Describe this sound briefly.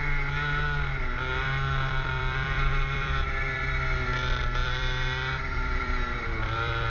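Go-kart engine heard from the driver's seat, its pitch dropping several times under braking into corners and climbing again on the straights.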